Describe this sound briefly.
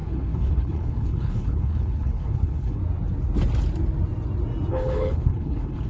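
Steady low road and engine rumble heard from inside a moving car's cabin.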